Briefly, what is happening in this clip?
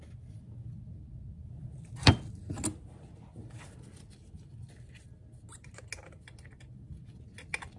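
Scattered small metal clicks and taps from fitting washers and a snap ring onto a VW beam-front kingpin spindle.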